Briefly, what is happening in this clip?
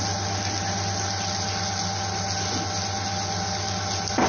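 An omelette frying in a pan over a gas burner, sizzling steadily over a steady low hum.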